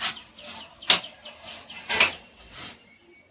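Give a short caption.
Short scrubbing and rubbing strokes on a wall and window frame.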